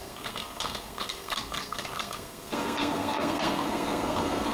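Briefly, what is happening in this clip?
A hand trigger spray bottle pumped repeatedly on bare car-body metal: a quick, irregular run of clicks with short sprays.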